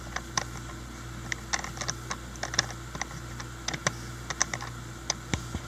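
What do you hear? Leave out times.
Small, irregular clicks of a Delsey TSA suitcase lock's combination wheels being nudged round with a thin pick, one step at a time, to line up the notches on the wheels.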